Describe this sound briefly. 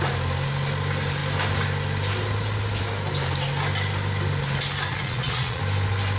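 Diesel engine of a tracked mini excavator running under load, its pitch stepping up and down as the hydraulics work, with scattered knocks and clatter of brick rubble during demolition.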